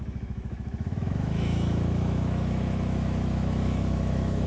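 Small motorcycle engine puttering at low speed, then picking up about a second in and running louder and steadier as the bike speeds up.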